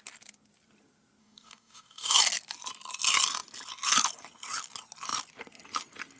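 Crisp fried pork intestine (dorae-chang) being bitten and chewed, with loud crunching that starts about two seconds in. The crunch is the fried shell crumbling, a sign that it is fried very crisp.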